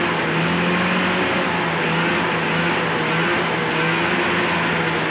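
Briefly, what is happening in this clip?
1973 Arctic Cat Panther 440 snowmobile's fan-cooled two-stroke engine running with the hood off.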